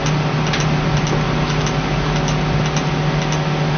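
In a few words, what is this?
computer click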